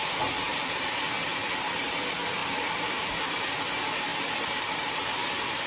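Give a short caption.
Sawmill band saw running steadily as it cuts through a large mahogany log on the carriage: an even whirring hiss with a faint steady whine.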